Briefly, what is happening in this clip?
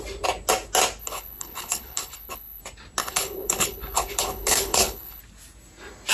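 A knife trimming excess shortcrust pastry around the rim of a metal pie dish: a run of irregular quick clicks and short scrapes as the blade meets the rim.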